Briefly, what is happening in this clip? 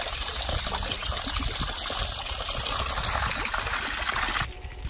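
Small birds chirp over a low rumble.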